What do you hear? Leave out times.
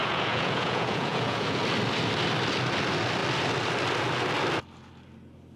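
Automatic car wash heard from inside the car: water spray and rotating brushes on the windshield and body make a steady, loud rush of noise.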